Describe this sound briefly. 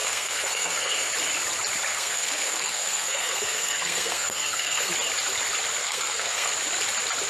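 Shallow stream running steadily over rocks.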